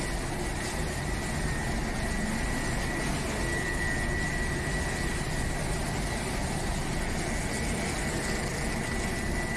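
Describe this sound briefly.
Ship's engine running steadily.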